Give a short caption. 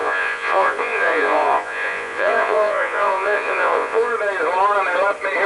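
Speech coming over a ham radio link through the station's loudspeaker.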